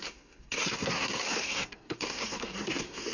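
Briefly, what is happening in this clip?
Paper and plastic wrapping crinkling and rustling inside a cardboard shoebox, with a few sharp knocks and clicks of the box, as a sandal is packed away and the box handled.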